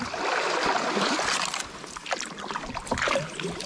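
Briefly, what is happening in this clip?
Kayak paddling: paddle blades dipping and splashing in the water in irregular strokes, over a low rumble of wind on the microphone.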